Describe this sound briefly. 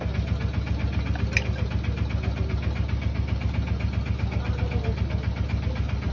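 An engine idling steadily with a rapid, even pulse.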